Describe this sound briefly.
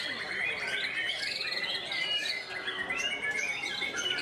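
White-rumped shamas (murai batu) singing at once, a dense, unbroken chorus of overlapping whistles, chattering and rapid trills from several birds.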